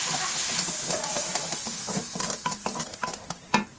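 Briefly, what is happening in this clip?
Wet tomato and onion paste hitting hot oil in a wok.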